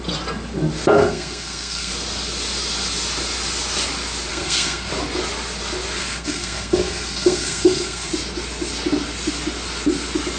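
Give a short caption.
Rag wiping naphtha across a freshly sanded wooden chest lid: an irregular cloth-on-wood rubbing with many soft knocks. This is the solvent wipe-down after sanding, lifting oils and showing the grain.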